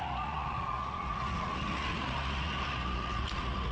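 Distant emergency-vehicle siren wailing. Its pitch slides down, jumps up just after the start and then holds nearly steady. A steady low rumble runs underneath.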